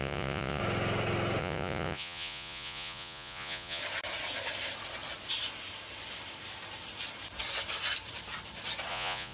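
Water-washer pump motor running with a steady hum while its jet sprays a motorcycle; about one and a half seconds in it cuts off abruptly to the hiss and spatter of water spraying onto the bike.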